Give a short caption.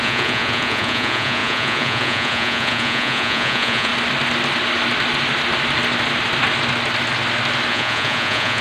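Pork and banana pieces sizzling steadily in a hot pan as the stofado sauce cooks down to a thick glaze.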